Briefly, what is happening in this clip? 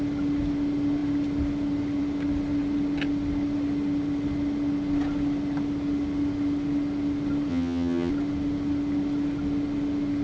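Jet airliner cabin noise from inside the passenger cabin: a steady engine and airflow hum with one constant low tone, unchanging in level.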